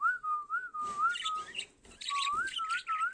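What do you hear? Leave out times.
A flock of budgerigars chattering.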